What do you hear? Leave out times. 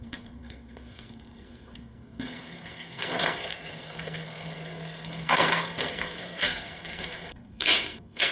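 Metal clicks, clacks and rattling of hand tools and bicycle parts during a road-bike build.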